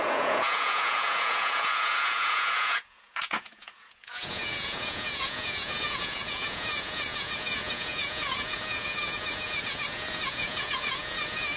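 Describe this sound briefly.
Hand-held gas torch burning with a steady hiss while heating a key.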